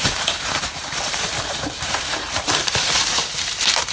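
Plastic bubble wrap crinkling and rustling as it is handled and pulled loose from a boxed mirror, with scattered crackles and two sharp snaps close together near the end.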